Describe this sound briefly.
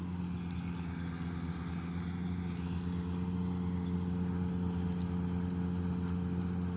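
Kartar combine harvester's diesel engine and threshing machinery running steadily under load while harvesting, a deep, even hum.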